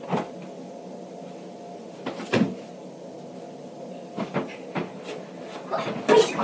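Soft thumps and rustles of a stuffed toy monkey being slammed onto a blanket-covered bed and of a person landing on the mattress: a few scattered hits, then a quicker, louder flurry near the end.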